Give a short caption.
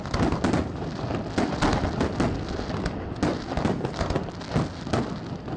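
An aerial fireworks display: a rapid, continuous barrage of loud bangs from shells bursting overhead.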